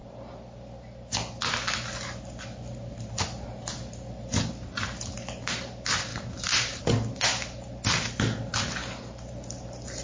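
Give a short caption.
Thick white slime being kneaded, pressed and stretched by hand as soft silk clay is worked into it.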